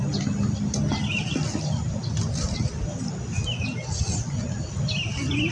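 Birds chirping faintly in a few short bursts of calls, over a low rumble of wind on the microphone, with a couple of light clinks of a spoon on a plate.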